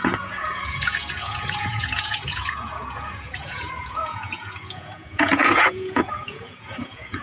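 Water poured from a plastic dipper over hands and chicken innards being rinsed, splashing and dripping into a basin. A short, louder burst comes about five and a half seconds in.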